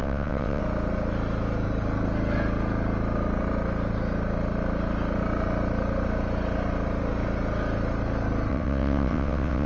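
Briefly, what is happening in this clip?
Suzuki DR650's single-cylinder four-stroke engine running at a steady speed as the motorcycle is ridden along a dirt track.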